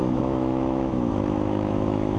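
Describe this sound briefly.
Pit bike's small single-cylinder four-stroke engine running under way, heard from on the bike. The engine note climbs and falls several times as the rider works the throttle and gears, with sharp drops in pitch at the shifts.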